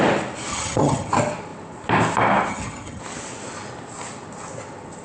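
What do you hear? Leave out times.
Wooden rolling pin pressed and rolled over the rim of a metal tart tin and wooden board to cut off excess dough.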